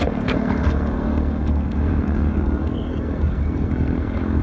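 Wind buffeting a phone microphone: a low, uneven rumble, with a couple of sharp knocks right at the start.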